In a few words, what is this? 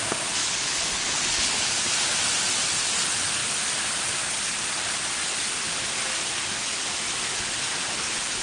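waterfall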